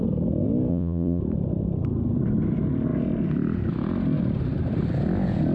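Dirt bike engine revving hard, its pitch rising and falling again and again about once a second as the throttle is worked over rough ground.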